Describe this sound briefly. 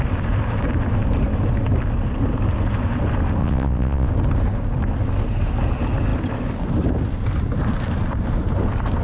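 Loud, steady wind buffeting the microphone of a POV camera on a cross-country mountain bike ridden at race pace, over the rushing noise of the bike rolling over the trail, with scattered sharp knocks.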